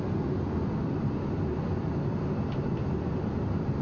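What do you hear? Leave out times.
Steady loud rumble and rush inside an Airbus A319 passenger cabin, from its jet engines and the airflow.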